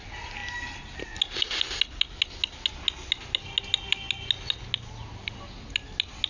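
A small animal chirping in a fast, even series of short, sharp, high-pitched notes, about five a second. The chirps start about a second in, break off for a moment past the middle, and start again near the end.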